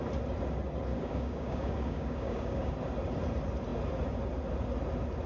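Steady cabin noise of an Airbus A319 taxiing, heard from inside over the wing: the jet engines at low thrust with a deep, even rumble from the wheels rolling on the taxiway.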